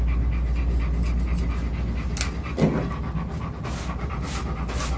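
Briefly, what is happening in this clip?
Golden retriever panting steadily over a constant low hum.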